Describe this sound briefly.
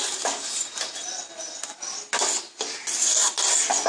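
Steel ladle scraping and clinking against the sides and bottom of a stainless steel pot as thickening custard is stirred continuously, in irregular knocks and scrapes.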